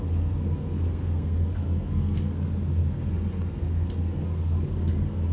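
Steady low hum filling a small room, with a few faint clicks of plates and food handled during a meal.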